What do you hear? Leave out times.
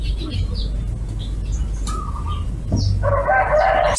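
Caged male olive-backed sunbird.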